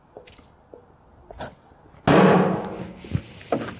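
A single hard knock on an empty steel oil drum a little over two seconds in, the drum ringing out and fading over about a second; a smaller knock follows near the end.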